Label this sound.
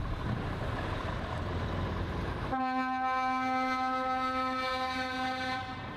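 truck horn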